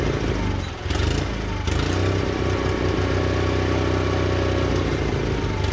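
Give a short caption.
Case 1816C skid steer's gas engine running, its speed dropping sharply and picking back up again and again.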